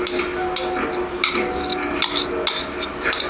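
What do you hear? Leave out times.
A metal fork clicking and tapping against a plastic bowl as chopped red chilies are scraped out onto a plate.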